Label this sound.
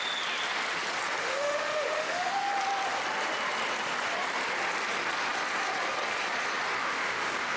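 applause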